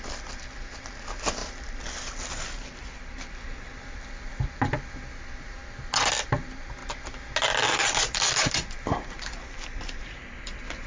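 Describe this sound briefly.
Unboxing handling: cardboard box flaps and a plastic clock rubbing and scraping, with scattered light clicks.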